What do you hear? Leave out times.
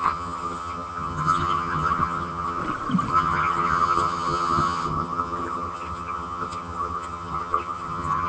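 Underwater sound picked up through a diving camera's housing: a steady crackling hiss with scattered sharp clicks, and bursts of bubbling from a scuba diver's exhaled breath.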